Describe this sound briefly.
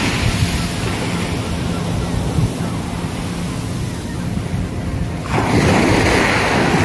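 Small waves breaking and washing up a sandy beach.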